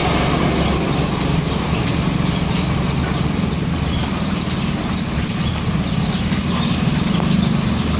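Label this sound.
cricket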